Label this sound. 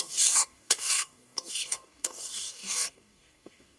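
spatula stirring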